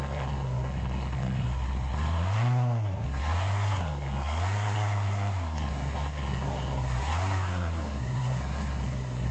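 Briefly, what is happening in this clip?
V8 engine of a Toyota Land Cruiser off-road race truck running at low speed, revved up briefly again and again as it crawls up the trail and past, loud and close.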